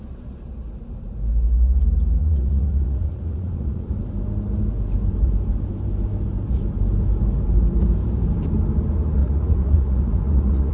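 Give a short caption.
Low rumble of a car driving on a wet road, heard from inside the cabin.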